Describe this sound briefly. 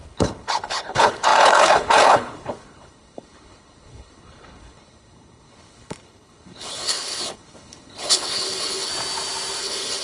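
Cordless drill driving screws into the wooden frame.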